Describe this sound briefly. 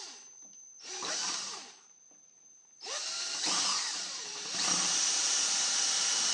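Power drill boring holes through a plastic food container, widening an opening so a wire connector can pass through. It runs in several short bursts with pauses and a rising whine as it spins up.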